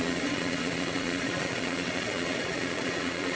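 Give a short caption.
Combined rice mill (huller and polisher in one machine) running steadily while milling rice: an even machine whirr with a steady low hum.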